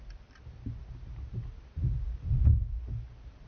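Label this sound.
kayak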